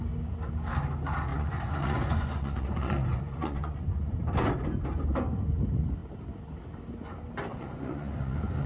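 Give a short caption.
XCMG XE265CT excavator's diesel engine running steadily under load.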